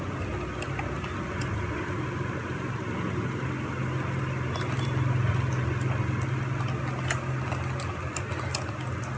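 A low, steady motor hum that swells to its loudest around the middle and then eases off, with a few faint light clicks scattered through it.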